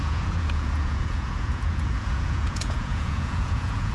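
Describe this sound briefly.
Steady rumble of road traffic. A few light clicks from a metal utensil against the cooking pan on a spirit stove sound over it.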